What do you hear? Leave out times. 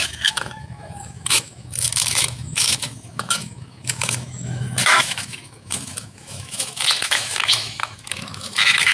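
Fresh bamboo shoots being slit with a knife and stripped of their husks by hand: repeated irregular tearing and crunching strokes, with a few sharp clicks.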